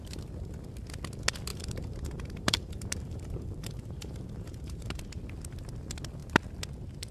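A fire crackling: a steady low rumble of flames, with scattered sharp pops and snaps. The loudest pop comes near the end.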